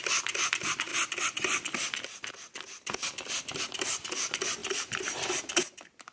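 Hand trigger spray bottle of cleaner squeezed over and over at a bicycle, a quick string of short hissing squirts, several a second. It stops about five and a half seconds in, followed by a few light clicks.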